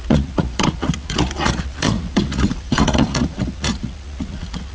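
Irregular clicks and knocks, about a dozen in four seconds, as a replacement seat belt retractor is handled and dropped onto its bracket inside a car's B-pillar.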